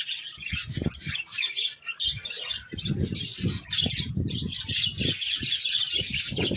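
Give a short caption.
A flock of budgerigars chattering continuously in a dense, high mix of warbles, chirps and squawks, with bursts of low rumble now and then.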